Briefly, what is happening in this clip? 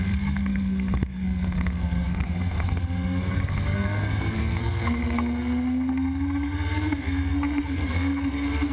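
Sport motorcycle engine at high revs heard from on board, its note climbing with the throttle and dropping sharply a few times at gearchanges and off-throttle moments. Heavy wind rush and rumble sit underneath, made worse by a poorly fitted camera mount.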